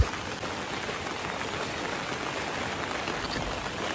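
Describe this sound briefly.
Steady rain falling, an even hiss of drops.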